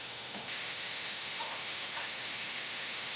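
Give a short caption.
Steaks sizzling in melted butter in a cast iron skillet.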